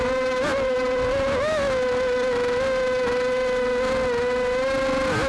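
A 250-size mini quadcopter's brushless motors and propellers whining loudly at a steady pitch, recorded by its own onboard camera, with a few brief dips and rises in pitch as the throttle changes.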